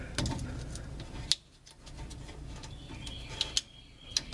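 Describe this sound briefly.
Scattered small clicks and taps of hands working a truck's wiring close to the microphone, over a faint background.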